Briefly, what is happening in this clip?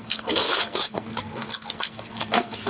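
Close-miked eating sounds: a person slurping and chewing spicy food.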